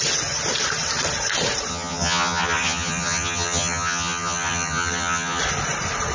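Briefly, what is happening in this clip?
Rustling and handling noise on a handheld phone microphone.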